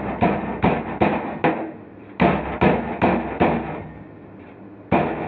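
Rolling pin beating a freshly cooked, crisp lachha paratha on the tawa, smashing it so the layers break up flaky. The blows come in quick runs of several, about three a second, with short pauses between runs.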